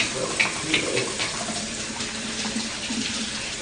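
Kitchen faucet running into a stainless steel sink as hands are washed under the stream, a steady rush of water that stops abruptly just before the end.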